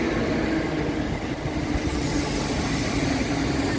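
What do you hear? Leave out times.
Southeastern Class 465 Networker electric multiple unit running in along the platform, growing louder as it nears. Its motor whine falls steadily in pitch as the train slows.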